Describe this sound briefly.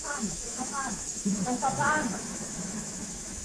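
A steady high-pitched insect chorus of summer crickets or cicadas, shrilling without a break.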